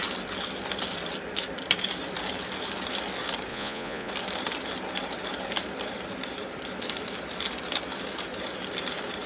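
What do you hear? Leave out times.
Cheap stainless-steel hand coffee grinder with ceramic burrs grinding beans as its crank is turned, heard faintly as a fine crunching hiss with scattered small clicks, in sped-up footage.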